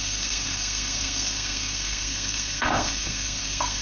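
Chopped onions sizzling gently in olive oil in a frying pan, a steady hiss as they sweat down. A loud knock comes nearly three seconds in, then near the end a knife starts chopping on a wooden board.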